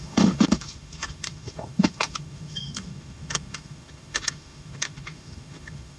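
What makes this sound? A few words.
nut and washer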